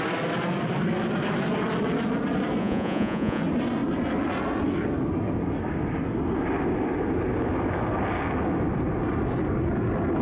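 An F-15 fighter's twin Pratt & Whitney F100 jet engines roar past on afterburner, a loud, continuous noise. About halfway through the high hiss falls away and the sound turns duller as the jet climbs away.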